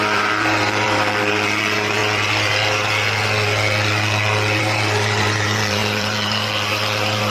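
Mosquito fogging machine running, a steady buzzing drone as it puffs out thick insecticide fog.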